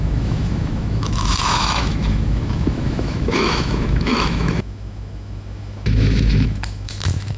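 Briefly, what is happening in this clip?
Hands rubbing and squeezing peanuts in a bowl to crack off their papery red skins.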